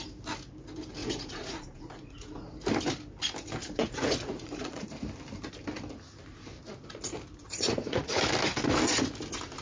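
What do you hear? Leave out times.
Clear plastic packaging crinkling and rustling as it is handled and pulled off toy parts.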